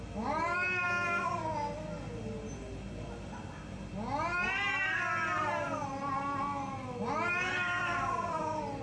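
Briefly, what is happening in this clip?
Two orange domestic cats yowling at each other in an angry standoff.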